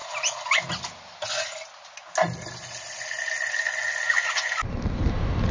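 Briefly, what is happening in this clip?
Kitchen clatter: light clinks and taps of small utensils against a plate and metal bowls.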